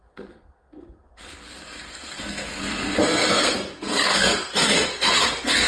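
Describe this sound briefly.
Cordless drill driving a cabinet screw through a wall cabinet's bottom flange into the wall.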